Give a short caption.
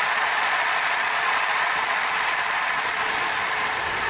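Desktop CNC (MPCNC) milling 6061 aluminium with a single-flute end mill: the spindle runs at full speed with a steady high whine over the constant chatter of the cutter chipping metal.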